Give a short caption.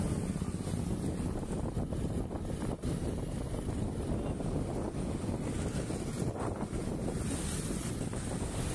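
Loud, steady wind rumble on the microphone of a phone carried along a road on a moving vehicle, with the engines of passing motorbikes and cars mixed in.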